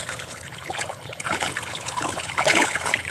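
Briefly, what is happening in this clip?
Catfish splashing and sloshing at the water's surface as they thrash and gulp, in irregular bursts with a few louder splashes.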